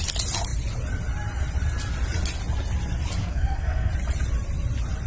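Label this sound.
palm fronds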